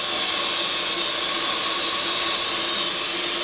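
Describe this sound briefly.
Electric hand mixer on a stand with a rotating bowl running steadily at speed, its beaters whipping zefir syrup into a thick white foam; a steady motor whine.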